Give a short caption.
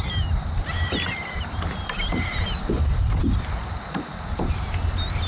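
Small waves lapping and slapping against a plastic kayak hull in short, irregular splashes, over a low wind rumble on the microphone, with faint bird calls now and then.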